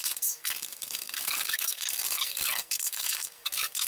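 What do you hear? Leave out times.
Clear plastic packaging of a Pokémon trading-card tin squeaking and crackling as it is pulled and handled, with many short, high squeaks and clicks.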